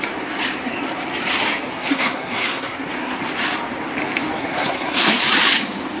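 Clear plastic wrapping rustling and crinkling as it is handled and pulled off a leather trolley case, in a series of bursts, the longest and loudest a little after four and a half seconds in.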